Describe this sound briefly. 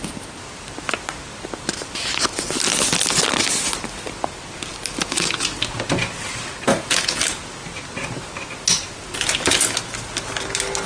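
Clear plastic packaging bag crinkling in irregular bursts as it is opened and handled, with a few sharp small clicks and rustles as a steel wire tether is unwrapped.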